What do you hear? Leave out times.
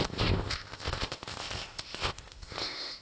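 Handling noise from a cordless stick vacuum: hard plastic knocking, clicking and crackling as it is moved about.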